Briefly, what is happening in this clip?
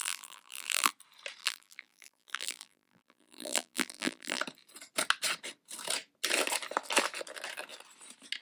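Plastic toy packaging being opened.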